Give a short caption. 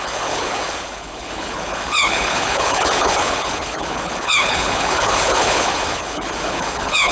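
Steady rush of sea surf: the sound of the sea heard in a seashell.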